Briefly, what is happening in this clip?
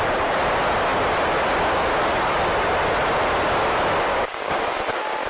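Loud, steady FM receiver hiss from an Icom ID-5100 transceiver tuned to the satellite downlink, with no signal yet holding it quiet.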